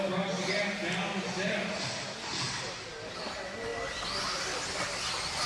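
Electric 1/10-scale 2WD RC buggies racing on an indoor dirt track: the high whine of their motors rises and falls as they accelerate and brake, over a noisy hiss of tyres and the hall.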